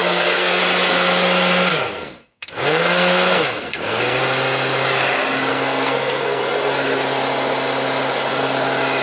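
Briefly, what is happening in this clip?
Megaturbo hair dryer running after its repair: its fan motor blows steadily with a hum.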